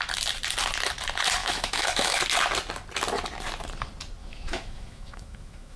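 A foil hockey card pack being torn open and crinkled by hand, the wrapper crackling for nearly five seconds, then a few faint ticks as the cards are taken out.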